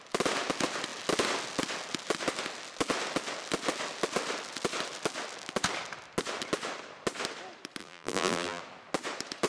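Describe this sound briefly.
Fireworks display: aerial shells bursting, with many sharp bangs in quick succession over a continuous hiss.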